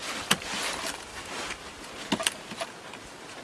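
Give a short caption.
Snowshoe footsteps crunching and sinking into soft, melting snow, an uneven run of steps.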